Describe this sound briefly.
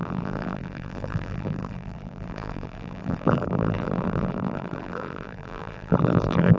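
A man's straining voice and breathing in three bouts as he pushes himself backward on his belly through a low cave crawlway, over the rustle and scrape of his body and clothing on the dirt floor.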